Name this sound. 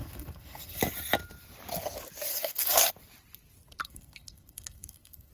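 plastic bag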